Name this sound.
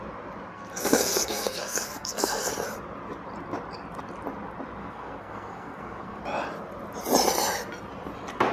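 noodle slurping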